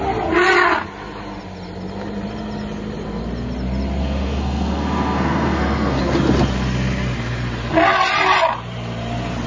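Safari vehicle's engine running and building slightly, with three short, loud animal calls: one about a second in, one around eight seconds in and one at the very end.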